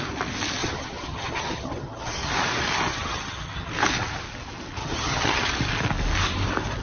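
Wet kitchen sponge squeezed and worked by gloved hands in thick detergent suds, squelching and hissing in several swells about a second long.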